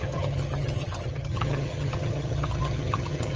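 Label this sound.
horse hooves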